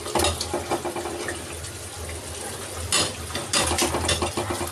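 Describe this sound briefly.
A metal spatula clinking and scraping against a metal kadhai and a glass bowl as paneer cubes are pushed into boiling gravy: a few separate clinks.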